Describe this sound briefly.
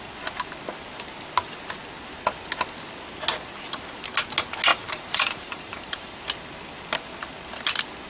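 Light clicks and taps of a soldering iron tip working the solder pads on a TV circuit board while a blown electrolytic capacitor is desoldered.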